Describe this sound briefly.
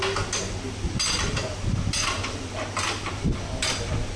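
Steel hand tools and bolts clinking and clanking against each other and the concrete floor as they are picked up and set down: a dozen or so separate knocks.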